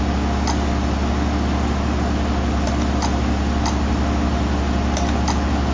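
Computer mouse clicking faintly and irregularly, several clicks coming in quick pairs, as photos are paged through, over a steady low hum.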